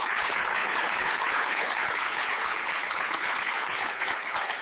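Audience applauding: many hands clapping at once. It starts suddenly and eases off slightly near the end.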